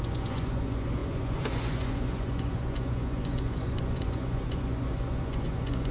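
A steady low hum with faint, irregular light ticks scattered through it.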